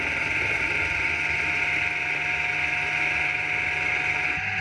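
CNC-converted Maktek Tytan 500 lathe turning EN AW 2007 aluminium at 1400 rpm under flood coolant. A steady hiss of cutting and coolant spray runs under a low machine hum and a couple of steady tones.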